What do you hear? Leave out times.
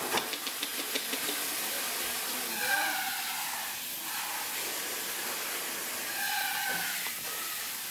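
A Cavalier King Charles Spaniel puppy and its mother playing over a toy on a tile floor: scattered clicks and knocks and a few short dog vocalisations over a steady hiss.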